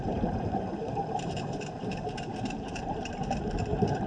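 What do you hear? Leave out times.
Scuba breathing through a regulator, heard underwater.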